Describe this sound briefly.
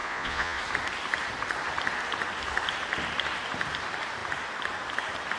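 Concert-hall audience applauding.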